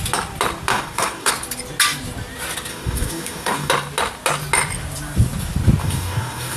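Stonemason's round mallet striking a steel chisel to cut out sandstone: a run of sharp taps, three or four a second, then a pause of about a second and a half, then another quick run of blows. A low hum sits underneath in the second half.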